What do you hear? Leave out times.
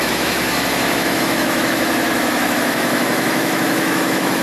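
2018 Volvo D13M inline-six turbo diesel on a test run, held at raised revs with a steady drone.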